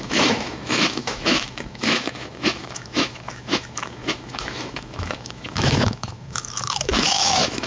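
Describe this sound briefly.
Irregular crackling and crunching clicks from something being handled.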